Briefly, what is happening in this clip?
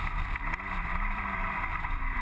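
A 1960 Cooper T-52 Formula Junior's engine at racing speed, heard from on board.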